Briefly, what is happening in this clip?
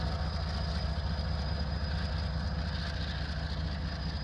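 Union Pacific diesel freight locomotives and rail cars rumbling past, with a high steady whine that slowly drops in pitch.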